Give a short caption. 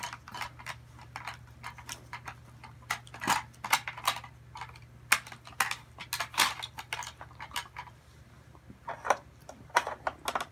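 Hard plastic dog puzzle toys clicking and clattering as a dog noses at the sliding pieces for treats and a hand resets them: irregular sharp clicks and knocks with a few short scraping rubs.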